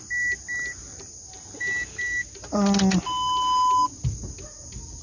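Toyota Wish's dashboard warning chime: pairs of short, high beeps repeating about every second and a half. About two and a half seconds in, a brief voice sound cuts in, followed by one longer, lower beep.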